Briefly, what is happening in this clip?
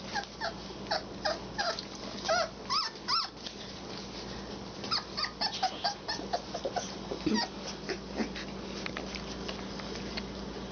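Three-week-old basset hound puppies making short, high little calls in bunches as they play together. These are puppies just finding their voices.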